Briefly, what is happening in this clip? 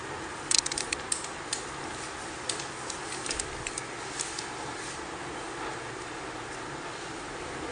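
Hairdressing scissors snipping through hair.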